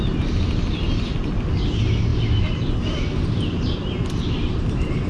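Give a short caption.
Many small birds chirping and calling, short high chirps overlapping all through, over a steady low background rumble.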